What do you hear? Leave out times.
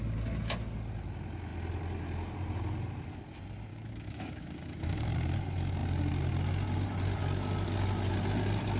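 Diesel engines of a farm tractor and a JCB 3DX backhoe running steadily while the backhoe digs.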